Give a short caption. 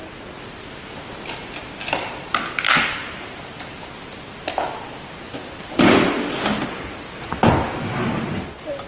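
Scattered clicks and knocks from handling a saxophone and the accessories in its hard case as it is assembled: several short sharp knocks.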